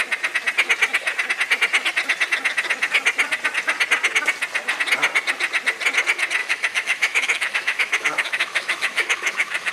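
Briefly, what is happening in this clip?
Several Inca terns calling without pause: a dense, rapid chattering, loud and continuous.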